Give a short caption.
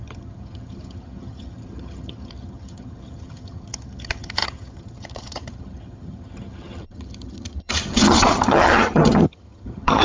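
Kitchen food-preparation sounds.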